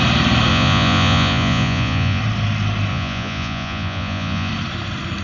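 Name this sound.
tractor engine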